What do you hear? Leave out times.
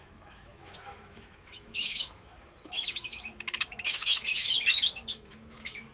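Pet budgerigars calling: a run of short sharp chirps.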